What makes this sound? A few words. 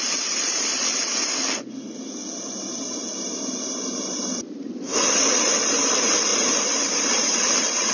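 hiss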